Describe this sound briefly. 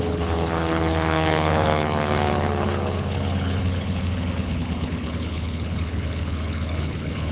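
North American SNJ-6 Texan's Pratt & Whitney R-1340 radial engine and propeller running at power during aerobatics.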